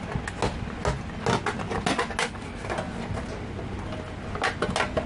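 Sharp, irregular cracks and clicks as strips are snapped off a scored panel of LED circuit boards, with a quick cluster of snaps near the end.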